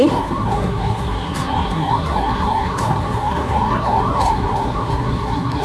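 A siren in a rapid yelp, its tone sweeping up and down about three times a second and running on without a break.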